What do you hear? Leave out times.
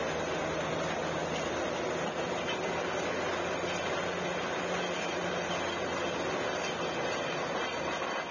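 Truck-mounted borewell drilling rig running steadily with its air compressor, air blowing muddy water and cuttings out of the bore.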